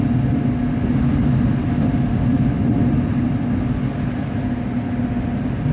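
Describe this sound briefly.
Storm wind against a glass-walled building, heard from inside as a steady low rumble with a steady droning tone.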